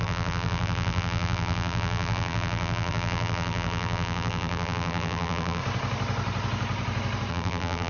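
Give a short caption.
Kawasaki Ninja 650L's parallel-twin engine idling steadily.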